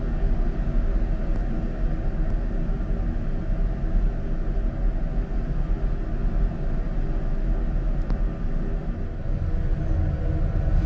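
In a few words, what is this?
ship engine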